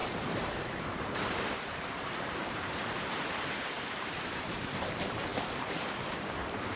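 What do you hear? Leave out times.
Sea waves surging and washing over rocks at the water's edge, rising and falling in level, with wind on the microphone.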